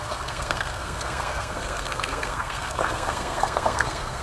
Minnehaha Avenue, Takapuna, Auckland, New Zealand - Waves and lava log hollows
Waves hitting the hollows in lava, where tree logs once were
August 2020